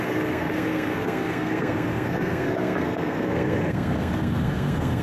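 Construction-site machinery running steadily: a diesel engine hum from the heavy cranes and plant, with a few light clicks and taps scattered through.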